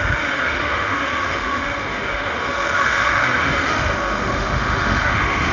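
Boeing C-17A Globemaster III's four Pratt & Whitney F117 turbofans running as it taxis: a loud, steady jet rush with a high engine whine. It swells a little about two and a half seconds in.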